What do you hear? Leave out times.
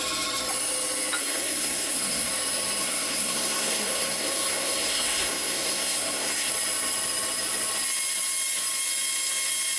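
Band saw running, its blade cutting a curved outline through a thick block of wood: a steady whine of many high tones over the noise of the cut.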